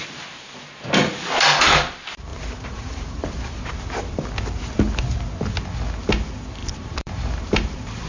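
Door shutting, a few loud knocks close together about a second in. After it come scattered softer knocks over a low steady rumble.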